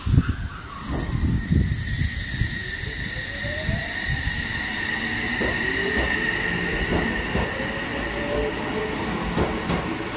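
Electric commuter train pulling out of a station. Its brakes release with several short air hisses, then the traction motor whine climbs slowly in pitch as the train gathers speed.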